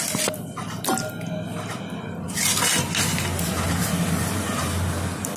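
A spoon clinking and scraping against a stainless steel pot as thick chicken curry is stirred and lifted, with a few short sharp clicks and a louder scrape about two and a half seconds in.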